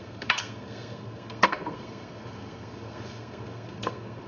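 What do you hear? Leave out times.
A boning knife clicking and knocking against a plastic cutting board as a quail is cut from its bones: four or so short, sharp knocks.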